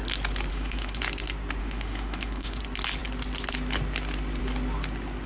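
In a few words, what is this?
snack wrapper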